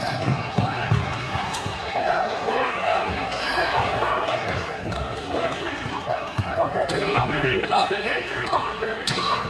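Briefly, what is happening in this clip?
Basketball game sounds in a gymnasium: overlapping shouts and chatter from the bench, coaches and crowd, with a basketball bouncing on the hardwood.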